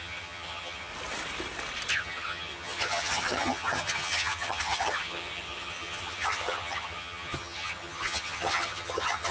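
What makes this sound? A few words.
water splash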